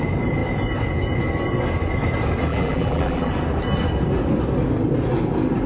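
Trolley rolling along its rails with a steady low rumble. A thin high wheel squeal runs through the first three seconds, and a few short metallic clicks come over the first four.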